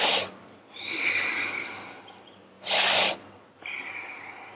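A woman breathing audibly in a paced yoga inhale–exhale rhythm: twice, a short sharp breath followed by a longer, softer one.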